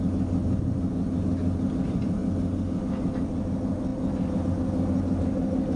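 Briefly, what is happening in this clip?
Diesel locomotive engine running steadily, heard from inside the cab as the locomotive moves slowly along the yard.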